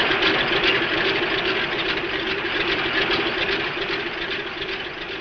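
Propeller plane's engine running steadily, a dense drone with a rapid, even throb, easing a little near the end.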